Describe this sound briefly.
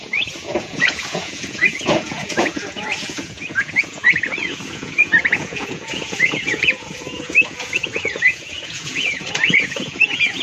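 A flock of month-old hybrid turkey poults, a Bourbon Red × Black Spanish cross, peeping continuously in many short high chirps. Frequent small clicks of beaks pecking feed in a wooden trough run underneath.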